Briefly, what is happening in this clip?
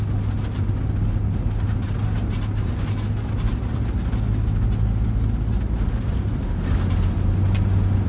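Steady engine and road noise inside a moving car's cabin: a constant low hum over tyre noise, with scattered light ticks.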